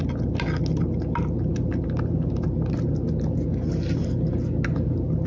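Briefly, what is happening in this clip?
A cat crunching dry kibble: a long run of small crisp crunches and clicks.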